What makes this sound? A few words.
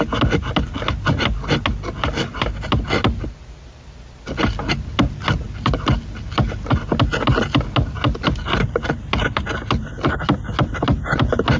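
chisel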